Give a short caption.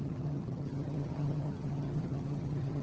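Steady room tone: a constant low hum with a faint hiss above it, even throughout with nothing standing out.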